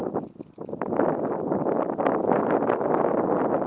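Wind buffeting the camera's microphone: a loud, gusty rumbling rush that dips briefly about half a second in, then holds strong.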